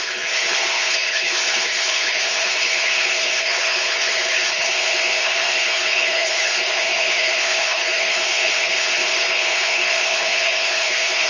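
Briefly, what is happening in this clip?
Compressed-air spray gun hissing, cut off briefly several times as the trigger is released while finish is sprayed onto the shelf boards.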